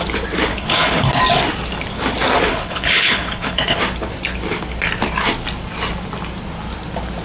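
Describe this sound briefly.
Close-up mouth sounds of someone biting and chewing crunchy Reese's Puffs cereal, in irregular crunchy bursts.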